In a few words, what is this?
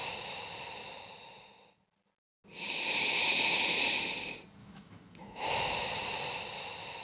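breathing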